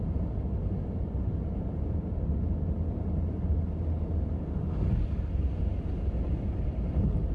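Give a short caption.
Steady low road rumble of a moving car.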